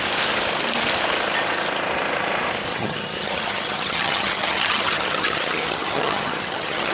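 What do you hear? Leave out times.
Steady seaside ambience of small waves washing on a pebble shore, with the low hum of a distant boat engine and faint voices.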